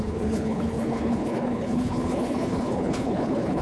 london, victoria station
recorded july 18, 2008.
London, Greater London, UK